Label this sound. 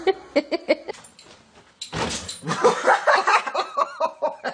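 laughter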